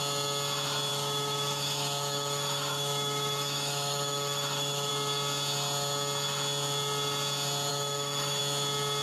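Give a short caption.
Syil X7 CNC milling machine cutting an aluminium triple clamp top plate with an end mill under flood coolant. It is a steady whine made of several constant tones over a constant low hum.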